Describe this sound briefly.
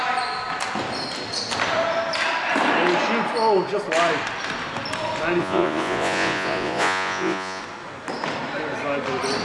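Ball hockey being played on a gym's hardwood floor: sharp, irregular knocks of sticks and ball against the floor and boards, echoing in the large hall. Voices talk and call throughout.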